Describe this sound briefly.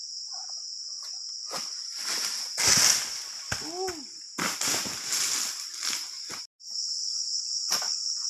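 A steady, high-pitched chorus of insects buzzing.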